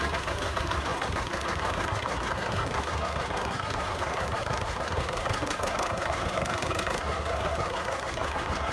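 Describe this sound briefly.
John Deere two-cylinder diesel tractor engine running steadily at low speed, its exhaust beats even and rapid.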